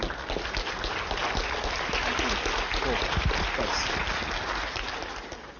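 An audience applauding with many hands clapping at once, steady and then dying away over the last second.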